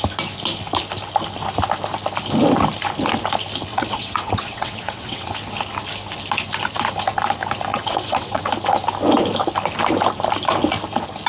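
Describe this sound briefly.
Raw eggs with chopped vegetables being beaten with a metal spoon in a ceramic plate: rapid, irregular clinks and scrapes of the spoon against the plate.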